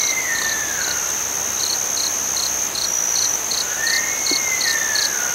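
Sika deer calling twice, each a long high whistle of about a second and a half that rises and then falls away. Crickets chirr steadily underneath, with a regular chirp about three times a second.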